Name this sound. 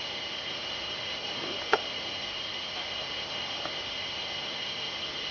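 hiss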